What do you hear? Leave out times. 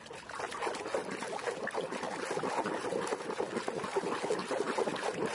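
A hand sloshing and splashing through a basin of muddy water while scrubbing plastic toys.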